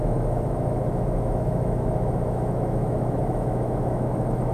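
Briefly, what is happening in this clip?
Skoda Octavia RS 2.0 TDI four-cylinder diesel heard from inside the cabin while driving, a steady drone over tyre and road noise.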